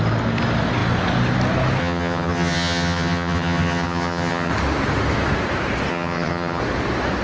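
Steady low rumble of city traffic, with wind buffeting the microphone.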